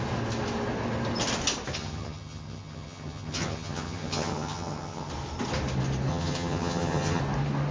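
PRT/PTC nearside streetcar 6618 riding on its track, heard from inside the car: running rumble with knocks and rattles from the car body and wheels. A low hum from the car comes up about six seconds in.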